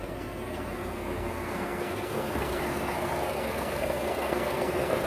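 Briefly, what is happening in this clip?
Buick Encore's 1.4L Ecotec turbocharged four-cylinder idling with no belt squeal on its new serpentine belt.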